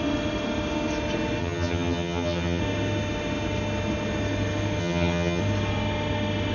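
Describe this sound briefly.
Steady low hum of a hydraulic press brake's pump motor running, with a few faint higher tones held steady over it.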